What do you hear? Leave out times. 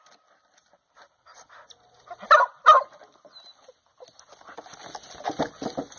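Two dogs, a West Highland white terrier and a beagle-rottweiler mix, barking and yipping in quick runs of short, high barks, excited at a chipmunk hiding in a log. Between the runs comes a rustling of dry leaves and twigs.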